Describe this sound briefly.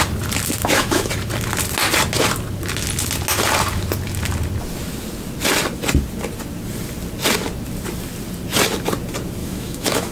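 Thick butter-type clay slime being squeezed and kneaded by hand, giving irregular sizzly crackles and pops as air is pressed through it.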